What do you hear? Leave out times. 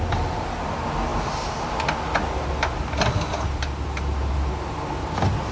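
Pioneer PD-F606 25-disc CD changer's mechanism working faintly as it loads a disc.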